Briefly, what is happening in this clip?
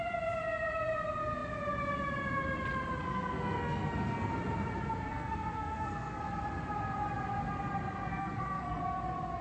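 Fire engine siren winding slowly and steadily down in pitch as the engine drives away, with the rumble of the truck and road noise underneath.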